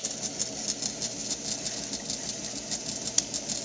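Omation EV2 envelope verifier switched on and running: a sudden start into a steady hum of motors and feed and conveyor belts, with a rapid regular ticking as envelopes feed through one after another. A single sharp click about three and a half seconds in.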